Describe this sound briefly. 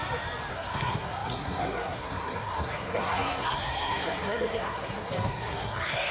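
Indoor volleyball game in a large, echoing hall: indistinct voices of players and spectators, with short sneaker squeaks on the court and occasional sharp smacks of the ball being hit.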